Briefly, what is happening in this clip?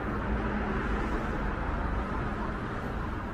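Steady city street noise of passing road traffic, with a deep low rumble.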